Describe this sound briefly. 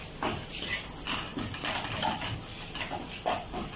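Wooden spoon scraping and stirring a thick spice masala around a ceramic-coated frying pan, in irregular short strokes, frying the chilli, turmeric and coriander powders until their raw smell is gone.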